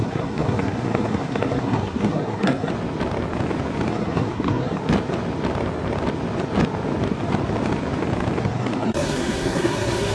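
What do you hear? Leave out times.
Steady, loud rushing noise of a carrier flight deck during launch operations: F/A-18 Super Hornet jet engines running at high power, mixed with wind on the microphone.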